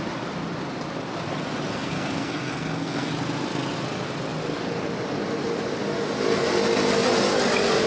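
Steady street noise with a motor vehicle engine running, growing louder about six seconds in.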